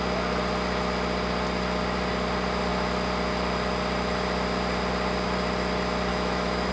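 An engine idling steadily, an even hum that holds the same throughout.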